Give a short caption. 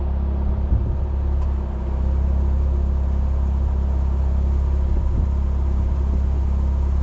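A 4x4 vehicle's engine running with a steady low drone.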